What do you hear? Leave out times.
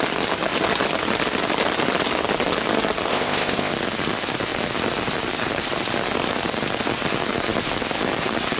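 Heavy rain pouring down, with many separate drop hits heard through the hiss.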